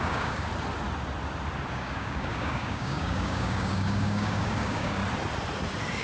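Road traffic on a busy street: cars and trucks passing in a steady rumble. One passing vehicle's hum grows louder around four seconds in, then fades.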